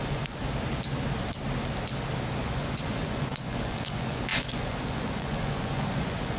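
Small neodymium magnet balls clicking sharply as they snap onto a ball-shaped cluster of magnets, about a dozen irregular clicks that stop a little before five and a half seconds in.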